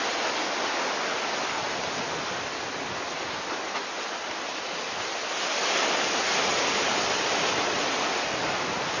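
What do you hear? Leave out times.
Sea waves washing in on the shore.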